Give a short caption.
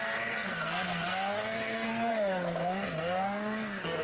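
Small snowmobile ridden hard through the trees, its engine revving up and down over and over.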